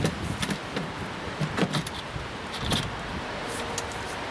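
Irregular clicks, knocks and rattles of an air filter housing cover being handled and pushed back onto its housing, with a clip that keeps coming out.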